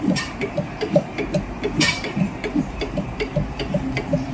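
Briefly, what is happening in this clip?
Automatic soldering machine at work.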